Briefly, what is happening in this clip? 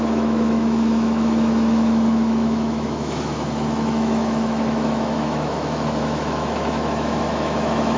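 Scania diesel engine of a Moxy MT30 concrete mixer truck running steadily at a standstill.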